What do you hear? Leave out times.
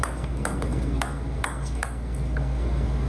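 Table tennis ball clicking off the table and the rubber-faced bats in quick little groups: short serves being returned with short, low stop pushes, played over and over. A steady low hum runs underneath.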